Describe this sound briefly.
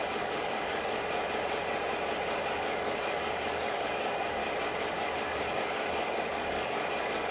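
A stationary train's engine idling steadily.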